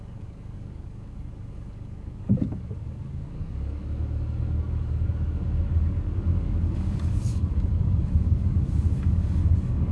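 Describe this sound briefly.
Car heard from inside the cabin.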